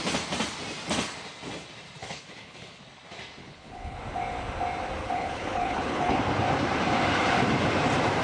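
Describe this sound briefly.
Long freight train of container wagons passing at speed over jointed rail, its wheels beating a rapid, steady clickety-clack at the rail joints.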